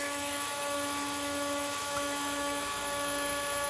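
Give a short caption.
Steady electrical hum and fan whir of running computer equipment.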